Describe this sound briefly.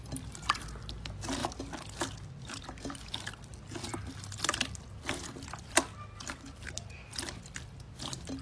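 Hands squeezing and kneading slime: a stream of sticky, wet clicks and pops as air pockets in the slime burst.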